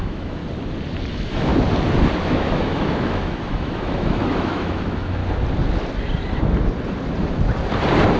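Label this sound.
ocean surf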